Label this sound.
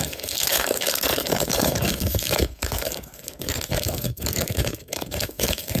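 card pack wrapper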